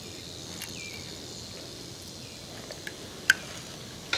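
Beagle puppy nuzzling against a blanket and a hand: a few soft clicks and rustles, the sharpest about three and a half seconds in, over a faint steady high-pitched hiss.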